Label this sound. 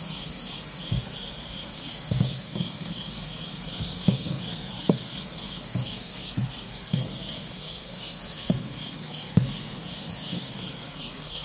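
fireworks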